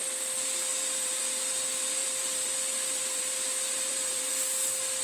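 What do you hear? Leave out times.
Vacuum cleaner running steadily with a constant whine, its suction drawing air through a 3D-printed air turbine on the hose end.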